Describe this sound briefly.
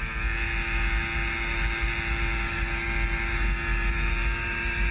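Vehicle engine running at a steady cruising speed, its pitch drifting slowly up and down without sharp revs, under heavy wind rumble on the microphone.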